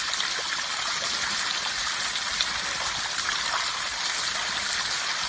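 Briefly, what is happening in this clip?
Water overflowing a reservoir dam, a steady rushing hiss that holds unchanged throughout.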